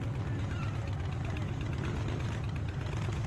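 Motorcycle engines idling close by: a steady low rumble.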